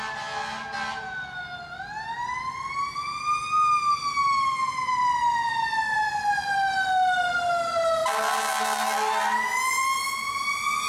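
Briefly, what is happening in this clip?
A fire engine's siren wailing in slow rising and falling sweeps, growing louder as the engine approaches.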